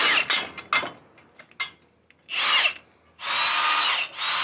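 Handheld power tool with a 17 mm socket running in several short bursts of about half a second to a second, backing out the two bolts that hold the bumper bracket.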